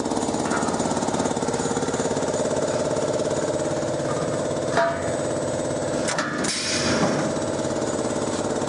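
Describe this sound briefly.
Steady machinery drone in a workshop, several hum tones layered together, with occasional short metal knocks and clicks as a steel pipe is handled in the laser cutter's rotary chuck.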